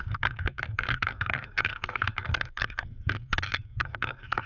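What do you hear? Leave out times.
Crushed rock crunching and scraping under a terrier's paws and against the dog-worn action camera, a dense run of cracks, clicks and low thuds.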